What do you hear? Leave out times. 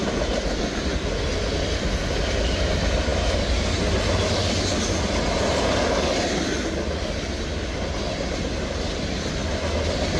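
Freight train rolling past at speed, its boxcars, tank cars and covered hoppers passing close by: steel wheels running on the rails, loud and steady.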